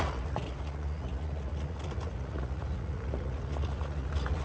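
Tow truck towing a heavy truck camper on a gravel road: a steady low engine-and-tyre rumble, with irregular crunching and clicking of stones under the tyres. There is a sharp louder knock right at the start.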